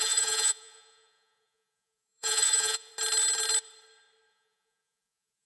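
Old rotary-dial desk telephone ringing in a double-ring cadence: two rings about three seconds apart, each a pair of short bell bursts that leave a fading ring.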